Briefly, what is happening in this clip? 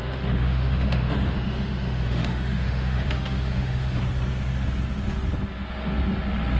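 Tracked excavator's diesel engine running steadily under work.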